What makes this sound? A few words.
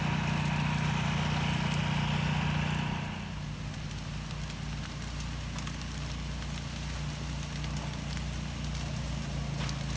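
brush mower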